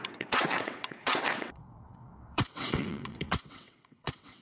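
Suppressed shots from a short-barrelled 5.56 AR rifle through a B&T Print-XH Compact titanium suppressor: several sharp single reports spaced roughly a second apart, each with a short echoing tail.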